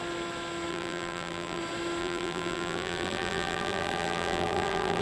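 Bixler 3 RC plane's electric motor and propeller whining steadily over wind rush, heard from a camera on the plane. The pitch holds lower, then rises about two and a half seconds in as the throttle is opened a little.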